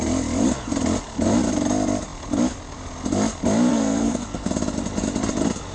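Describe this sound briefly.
Enduro dirt bike engine being ridden off-road, revving up and backing off in repeated short bursts.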